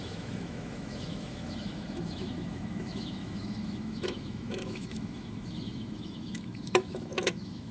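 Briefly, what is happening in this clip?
Small, sharp clicks and taps of hard plastic doll limbs and a plastic toy tricycle being handled and set on a wooden table, a few of them in quick pairs, over a low steady hum with faint high chirps in the background.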